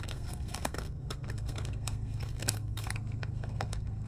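Plastic packaging being handled and crinkled in a run of quick crackles and clicks, over a steady low hum.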